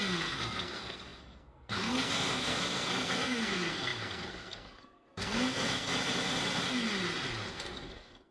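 A Ninja countertop blender with a single-serve cup blends a liquid mixture in pulses. The first pulse is already winding down as the sound begins. Two more follow, each spinning up sharply, running steadily for about a second and a half, then winding down with a falling whine, and there is a short click near the end.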